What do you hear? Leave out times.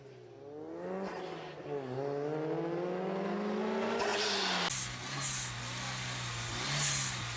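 Turbocharged car engines revving with their aftermarket blow-off valves venting.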